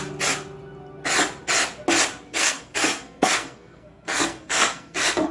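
Aerosol contact-cleaner spray hissing in short, quick squirts, about three a second, in runs broken by brief pauses, sprayed over a mixing console's circuit boards to blow off dust.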